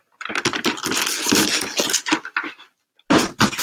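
Shrink-wrapped cardboard boxes handled and slid across a tabletop: uneven rustling and scraping, then a couple of louder bumps near the end as a box is set down.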